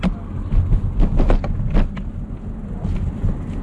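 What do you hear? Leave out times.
Riding noise from a moving bicycle: a steady low rumble with frequent rattling clicks and knocks.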